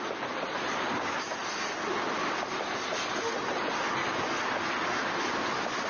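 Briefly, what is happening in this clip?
Ethanol tank cars of a freight train rolling past close by: the steady noise of steel wheels running on the rails.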